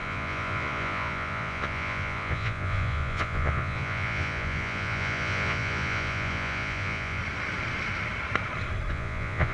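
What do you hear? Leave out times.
Steady rush of airflow over the microphone of a wearable camera in paraglider flight, with a few faint clicks scattered through.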